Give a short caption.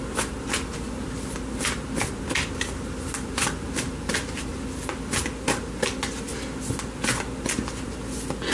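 A deck of tarot cards shuffled by hand.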